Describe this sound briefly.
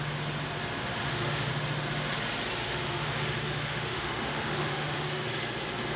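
Norfolk Southern diesel-electric helper locomotives pushing on the rear of a loaded freight train, their engines working hard uphill.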